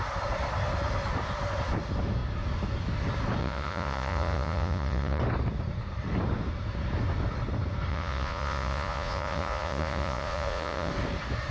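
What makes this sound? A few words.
freight train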